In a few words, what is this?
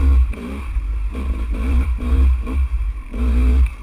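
dirt bike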